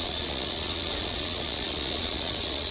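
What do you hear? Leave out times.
Steam locomotive 3526 standing with steam hissing steadily from it, over a steady low hum.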